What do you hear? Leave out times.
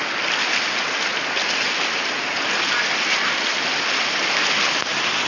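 Loud, steady rush of floodwater from a river in flood pouring across a road.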